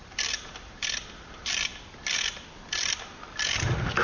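Socket ratchet clicking in a steady rhythm, a short burst of clicks about every two-thirds of a second, as a bolt is wound into a jacking hole to press the output flange off a gearbox. A single sharper knock near the end.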